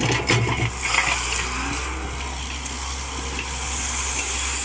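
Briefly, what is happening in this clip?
Small IHI crawler excavator's diesel engine running steadily.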